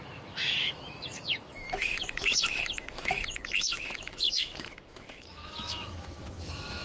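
A common starling singing, a quick run of chirps, clicks and whistles. Lambs start bleating about five and a half seconds in.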